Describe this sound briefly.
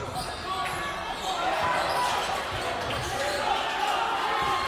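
Many spectators talking and shouting in a gymnasium, with a basketball bouncing on the hardwood court during play.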